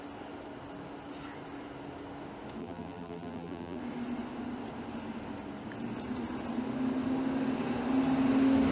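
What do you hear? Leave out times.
A passing motor vehicle's engine.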